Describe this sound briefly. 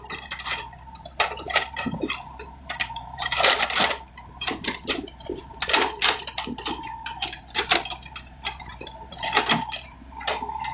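Doosan mini excavator digging.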